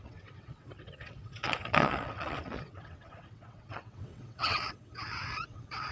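Footsteps crunching and rustling through dry, burnt rice stubble, in a few uneven bursts. The loudest comes about one and a half seconds in.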